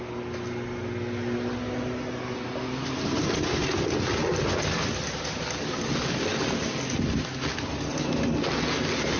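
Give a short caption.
Shark upright vacuum cleaner running over carpet, its motor humming steadily while small pieces of debris rattle and crunch up the nozzle in several loud surges.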